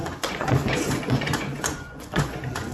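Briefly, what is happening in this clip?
Coin ring stretcher being cranked by hand, forcing its tapered mandrel into a copper round ring to stretch it larger; the mechanism gives irregular clicks and knocks as the handle is worked in short strokes.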